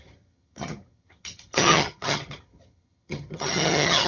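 Cordless 18-volt drill driving screws into the back of a 3D-printed plastic tail light housing: a short run about two seconds in, then a longer run of about a second near the end, its motor pitch shifting as it works. A few light knocks come before.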